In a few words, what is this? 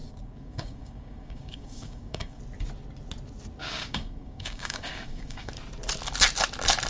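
card pack wrapper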